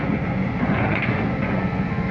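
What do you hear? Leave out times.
Kobelco SK200 hydraulic excavator's diesel engine running under load while the arm lifts, swings and lowers a full bucket of earth. There is a steady low engine drone, and several louder, rougher surges of hydraulic and clanking noise as the arm moves.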